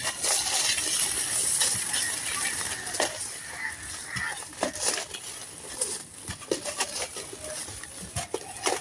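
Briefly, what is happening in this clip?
Hands crumbling dry sand-cement lumps: gritty crunching and crackling as the lumps break, with loose sand and powder hissing as it pours through the fingers. Sharp crunches come at irregular moments.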